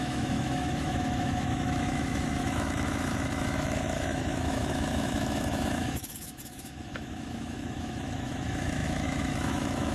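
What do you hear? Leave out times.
Cylinder head resurfacing machine milling the aluminium head's gasket face: a steady mechanical running drone as the cutter passes across the head.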